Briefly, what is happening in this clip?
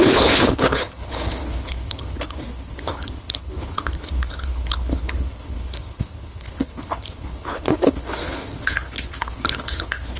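Close-up mukbang eating sounds of soft dragon fruit ice cream with fruit pieces: wet chewing and mouth clicks.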